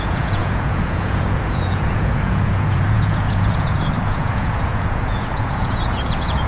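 Open outdoor ambience: a steady low rumble under an even hiss, with short, high bird chirps now and then.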